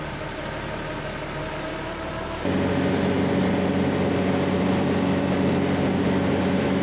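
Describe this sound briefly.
A motorboat's engine drones steadily while under way.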